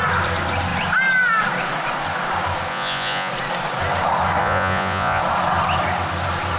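Two short, high, arching animal calls, one right at the start and another about a second in, over a steady low hum.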